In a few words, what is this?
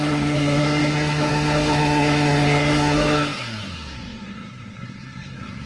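brush cutter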